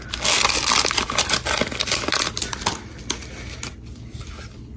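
Foil wrapper of a Pokémon trading card booster pack crinkling as it is torn and peeled open, for about the first three seconds. Then a few light ticks as the stack of cards is handled.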